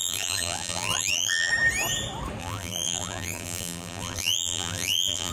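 Guinea pigs wheeking: a run of short, high, rising squeals in clusters, loudest near the start and twice about four and five seconds in.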